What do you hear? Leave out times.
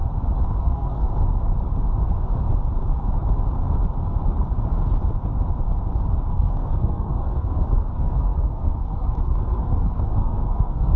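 Steady rush of wind and road noise from a vehicle driving along at speed, picked up by a camera mounted on the outside of the vehicle.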